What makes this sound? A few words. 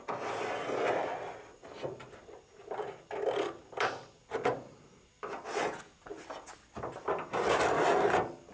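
marker on metal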